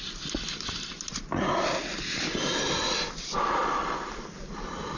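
A few light clicks from a fly reel being wound in, then two long breathy rushes of a person breathing hard through the nose, the first starting suddenly.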